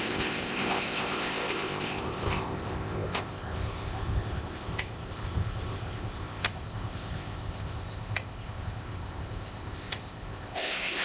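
Steam-powered sawmill with a large circular head saw on a flat belt drive. After a loud rushing opening, the blade spins free with a steady low hum and a sharp click about every second and a half. About 10.5 seconds in, a loud rush sets in suddenly as the carriage feeds the log into the blade and the saw starts cutting.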